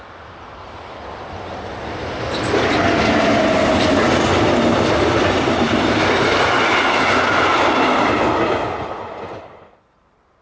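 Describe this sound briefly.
DB Class 101 electric locomotive 101 050 hauling the InterCity train IC 2154 past at speed.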